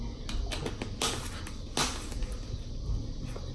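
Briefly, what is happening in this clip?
Small plastic hair-dye bottles being handled: soft rustling with a few sharp clicks and knocks.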